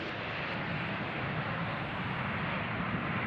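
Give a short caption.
Aircraft flying past.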